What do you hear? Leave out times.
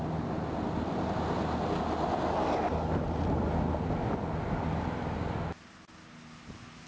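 Older Dodge Ram pickup truck's engine and tyres as it drives along a paved road, growing louder and fading away as it passes.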